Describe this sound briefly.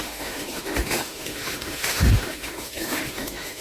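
Crackling and rustling of fresh pea pods as macaques pick them from a crate and chew them, over a steady hiss, with a few dull thumps.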